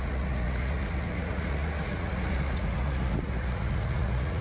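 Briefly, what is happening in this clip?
A boat engine running steadily, a loud low drone with a hiss over it.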